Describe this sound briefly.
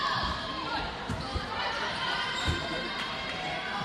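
Indoor volleyball play: the ball being struck and hitting the hardwood floor in scattered thumps, over a steady hubbub of spectators' and players' voices in the gym.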